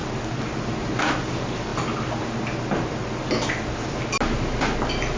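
Forks and cutlery clicking lightly against plates, a few scattered ticks at irregular intervals.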